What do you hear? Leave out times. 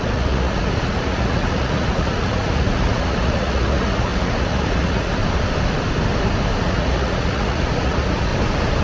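Steady, loud roar of rushing water from Niagara Falls or its rapids, unbroken throughout.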